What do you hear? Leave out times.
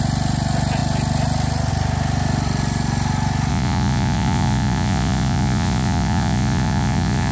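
Wheel Horse garden tractor engine running steadily under load as the tractor churns through mud.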